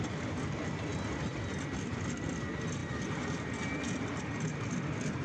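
Miniature ride-on park train running along its track, heard from aboard: a steady running noise with a faint high whine and a few brief squeaks.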